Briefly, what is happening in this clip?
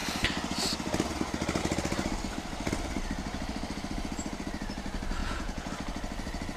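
Benelli motorcycle engine running while riding.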